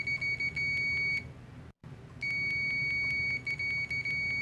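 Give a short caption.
UNI-T UT123 multimeter's continuity beeper sounding a steady high-pitched beep with its test probes shorted together.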